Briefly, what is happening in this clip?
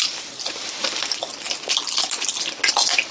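A person chewing spicy chicken wing close to the microphone.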